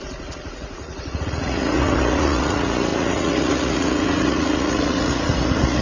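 Motorbike engine running steadily, growing louder about one and a half seconds in.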